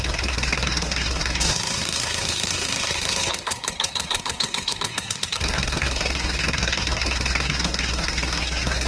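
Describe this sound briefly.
Tractor engine running and idling with a knocking beat. It switches abruptly several times between a deep, steady drone and a quicker, evenly spaced rattle.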